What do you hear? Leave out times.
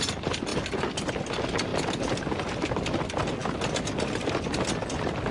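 Footsteps and gear clatter of a large body of soldiers on the move: a dense, steady shuffle with many small sharp clicks and knocks.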